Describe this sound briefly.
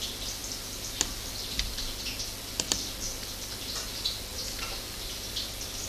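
Computer keyboard keys and mouse buttons clicking at irregular intervals, over a steady low hum.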